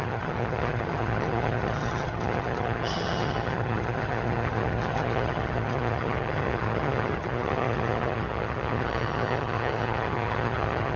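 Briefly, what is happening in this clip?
Napier Deltic two-stroke diesel engines of a British Rail Class 55 Deltic locomotive running steadily, heard inside the cab as it moves slowly over pointwork.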